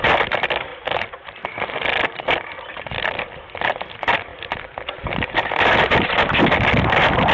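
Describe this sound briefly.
Mountain bike clattering and rattling over a rough trail, with many sharp knocks.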